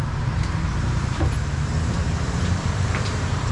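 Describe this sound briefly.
Motor vehicle on the move: a steady low engine and road rumble, with a couple of short clicks.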